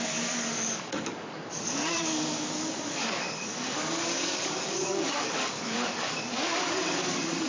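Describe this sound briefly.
Armattan 290 quadcopter's brushless motors and propellers whining as it flies.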